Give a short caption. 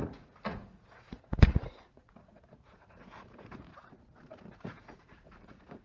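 Footsteps and handling knocks.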